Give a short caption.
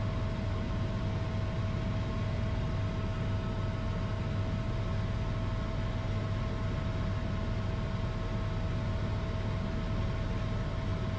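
Helicopter cabin noise: the steady drone of the engine and rotor, with a constant high whine over it.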